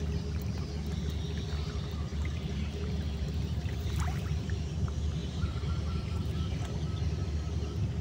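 Water pouring and trickling off a hancau lift net as it is hauled up out of a river, over a steady low rumble.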